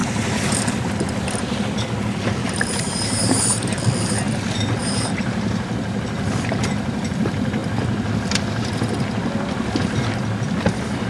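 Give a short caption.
Steady wind and water noise with a low rumble underneath and a few faint knocks.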